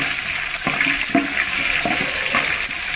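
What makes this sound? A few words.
ladle stirring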